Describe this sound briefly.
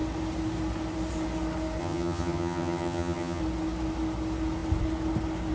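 Wind rumbling on a phone's microphone, over a steady hum.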